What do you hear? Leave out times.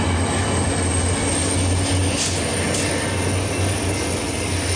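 A VIA Rail passenger train led by an F40PH-2 diesel locomotive rolls past slowly as it pulls out, its heavy, steady rumble and engine drone carrying on as the stainless-steel coaches pass.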